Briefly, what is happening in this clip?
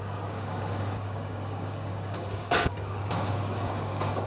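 Sharp metallic knocks and clatter of a metal roasting tray and its wire rack being handled at an open oven and set down on a wooden board.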